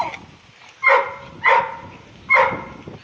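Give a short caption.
Husky-type dog giving a string of short, high yelping whines, about eight in quick succession, some sliding down in pitch: an excited greeting of its owner.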